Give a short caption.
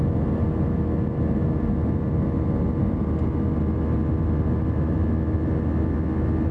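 Airbus A320-200 jet engines heard from inside the cabin during the climb after takeoff: a steady, loud drone with a constant hum and whine.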